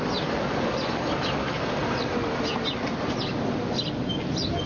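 Small birds chirping over and over, in short falling chirps, over a loud, steady rush of background noise.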